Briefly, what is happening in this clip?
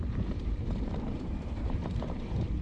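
Wind rushing over the microphone and the rumble of a Specialized Stumpjumper Evo mountain bike's knobby tyres rolling fast over a dirt trail, with scattered sharp clicks and rattles from the bike.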